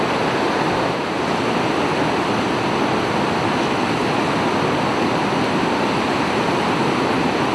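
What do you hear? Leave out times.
Steady rushing of swollen river water and surf at a river bar, an even wash of water noise that holds without a break.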